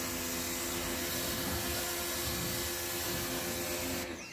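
Pressure washer running, its water jet spraying onto a car's side panels with a loud, steady hiss over the pump motor's hum. It cuts off suddenly about four seconds in.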